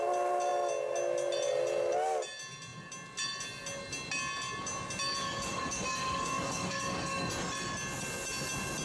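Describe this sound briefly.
Steam whistle of Everett Railroad's Alco-built locomotive No. 11 blowing the grade-crossing signal, long, long, short, long, the last blast wavering in pitch, over a bell ringing steadily. After the last blast the train passes close by with a heavy rumble and rattle of the coaches.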